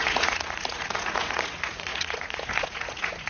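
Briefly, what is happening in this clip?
Audience applauding, the clapping gradually thinning out and fading.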